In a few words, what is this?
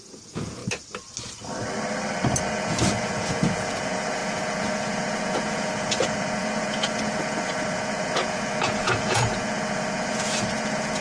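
wood lathe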